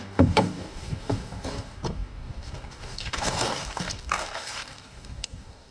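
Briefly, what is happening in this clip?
Hollow knocks of gear against a canoe hull.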